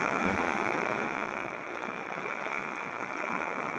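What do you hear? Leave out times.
Choppy sea water sloshing and splashing around a kayak's bow, with waves washing over nearby rocks, heard through a camcorder's waterproof housing.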